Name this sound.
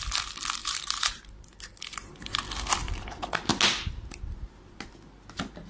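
plastic wrapper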